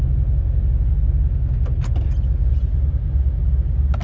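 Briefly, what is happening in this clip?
Truck driving.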